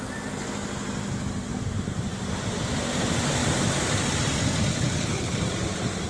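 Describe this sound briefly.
Small waves breaking and washing up on a sandy beach.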